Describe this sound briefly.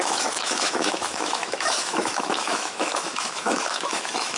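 A litter of Shar-Pei puppies nursing: a continuous busy patter of wet suckling and smacking clicks, mixed with small puppy whimpers.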